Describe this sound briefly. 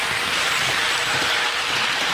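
HO scale model commuter train running on its track.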